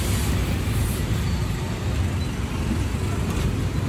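Steady street traffic noise: a continuous low rumble of passing vehicle engines.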